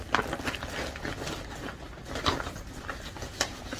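Clear plastic bag of a yarn kit rustling and crinkling as it is handled and packed, with scattered light clicks and rustles.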